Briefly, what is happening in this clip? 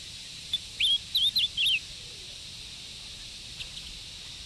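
Open-country ambience: a steady high-pitched hiss.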